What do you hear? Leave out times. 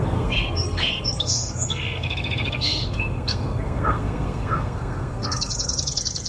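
Birdsong field recording.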